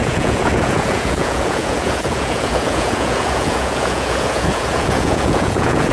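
Steady rush of wind on the microphone and water along the hull of a 28-foot boat under way.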